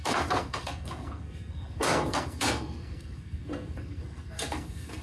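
Knocks and clatters from handling the washing machine's hinged metal top panel while tying it open with a bungee cord: a loud bang under half a second in and another about two seconds in, each followed by a few lighter raps, and a softer knock near the end.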